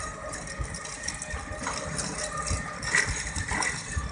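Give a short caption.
Engine of a small vehicle running steadily, heard from on board as it moves along a road, with irregular low rumbling.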